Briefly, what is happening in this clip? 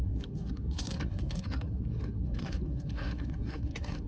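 Potato chips crunching as they are chewed, with the bag crinkling in between, over the steady low hum of an idling car.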